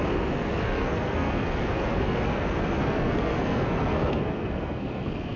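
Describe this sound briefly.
Wind buffeting the microphone over the rumble of a moving vehicle, a steady loud rush with no clear engine note.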